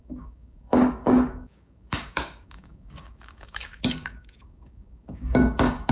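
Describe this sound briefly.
Sharp knocks and clinks of a glass measuring cup and eggs on a wooden table.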